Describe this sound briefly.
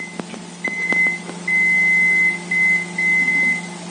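IFB convection microwave oven's control panel beeping as its keypad buttons are pressed to set 200 °C and two minutes.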